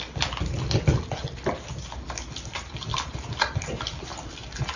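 French bulldog licking another French bulldog's face: quiet, irregular wet smacks and clicks of tongue and lips.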